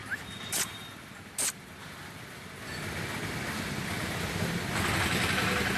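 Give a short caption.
Labrador puppy whining.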